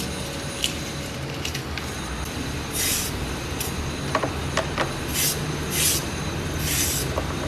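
Hand vegetable slicer shaving thin strips off a cucumber: about five short rasping strokes in the second half, over a steady low hum.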